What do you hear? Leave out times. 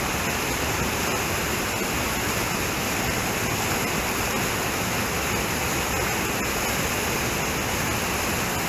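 Stream water rushing down small cascades over boulders in a steady, even rush.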